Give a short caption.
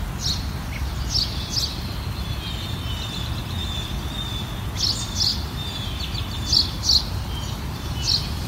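Small birds chirping: many short, high chirps, some in quick runs, over a low steady outdoor rumble.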